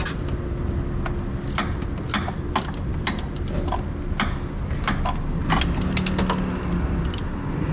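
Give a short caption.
Irregular sharp metallic clicks and clinks of hand tools and parts during transmission filter work, over a steady mechanical hum.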